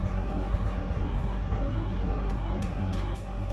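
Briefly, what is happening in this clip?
A loud, steady machine drone with a low hum, over light scratching clicks from a tool scraping old RTV gasket maker off the oil pan's sealing edge.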